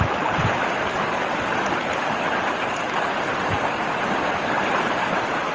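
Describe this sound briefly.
Steady rushing of a shallow stony river and a small irrigation channel flowing.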